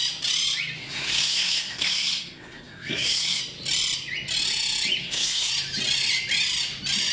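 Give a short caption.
A roomful of caged birds, parakeets and other parrots among them, chattering and chirping all at once: a dense, unbroken high-pitched twittering with scattered squawks.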